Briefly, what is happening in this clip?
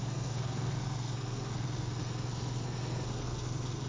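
LG AiDD DirectDrive 9 kg front-loading washing machine running steadily with a low hum and a faint steady whine, the drum turning slowly with water in it. This is during the 1100 rpm intermediate spin phase, which the load's imbalance holds back.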